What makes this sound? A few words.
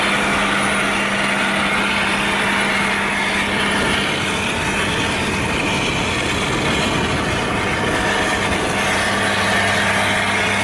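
tractor engine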